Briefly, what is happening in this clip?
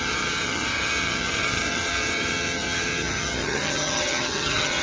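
Electric toothbrush motor running with a steady buzzing hum, its vibrating head driving a stretched elastic cord.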